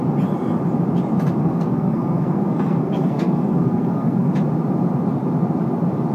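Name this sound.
airliner cabin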